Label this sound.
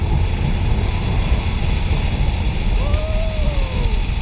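wind noise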